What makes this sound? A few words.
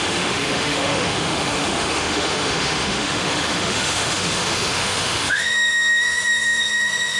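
steam train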